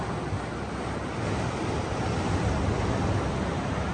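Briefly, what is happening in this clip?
Sea waves washing in: a steady rush of surf.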